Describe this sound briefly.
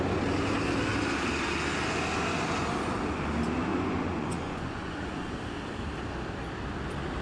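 Diesel single-deck buses pulling away and passing in city traffic: engine note swelling and rising in pitch several times as they accelerate, over continuous traffic noise.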